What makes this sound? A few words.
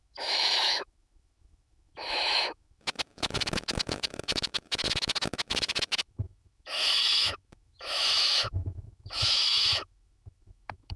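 barn owl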